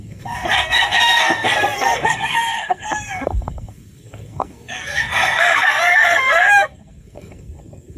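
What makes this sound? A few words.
rooster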